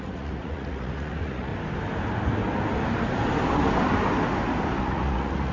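Street traffic: a car drives past, its tyre and engine noise swelling to a peak about three and a half seconds in and then easing off, over a steady low rumble of traffic.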